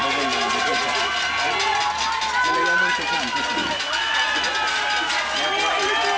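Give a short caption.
Crowd of spectators shouting and cheering, many voices overlapping continuously.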